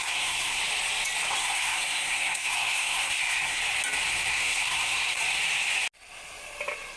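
Chicken pieces with onions and turmeric frying in oil in a steel pot, a steady sizzle with sharp clicks of a spoon striking the metal as it is stirred. About two-thirds of the way in the sizzle cuts off abruptly, and a single sharp metallic clink follows near the end as the metal lid goes on.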